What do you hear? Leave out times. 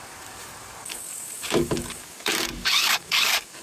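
Hand tools and steel suspension parts clinking and clanking as a stabilizer link is unbolted from a Peugeot Partner's front suspension.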